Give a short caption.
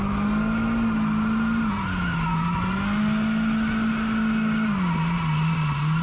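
Turbocharged SR20DET four-cylinder in a Nissan 240SX, heard from inside the cabin, revving hard while drifting.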